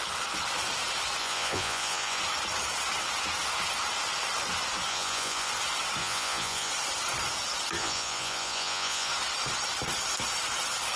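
Wild greens sautéing in olive oil in a pan: a steady sizzle, stirred with a wooden spatula that taps the pan a few times, the sharpest tap about seven and a half seconds in.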